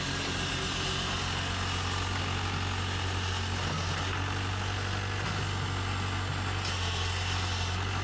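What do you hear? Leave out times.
Mini excavator's diesel engine running steadily as the machine digs in wet mud, with a few sharp knocks now and then.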